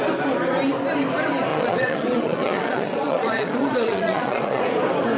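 Speech throughout: a woman talking, over a background of room chatter.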